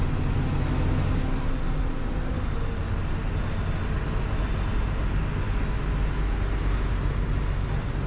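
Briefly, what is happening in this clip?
Bus engine running in a steady low drone under road and tyre noise, heard from inside the driver's cabin as the bus drives along a winding mountain road.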